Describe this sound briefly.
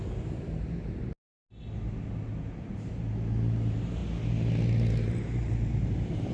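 Road traffic.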